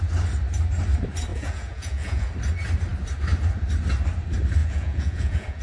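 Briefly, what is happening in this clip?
Freight train of open-top coal hopper cars rolling past: a steady heavy rumble of steel wheels on rail, with runs of rapid clicks as the wheels cross rail joints.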